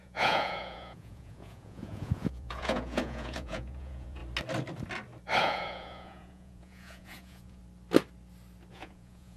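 A man sighs heavily twice, about five seconds apart, each breath fading out over a second or so. Between the sighs come small clicks and knocks, and a single sharp click sounds near the end.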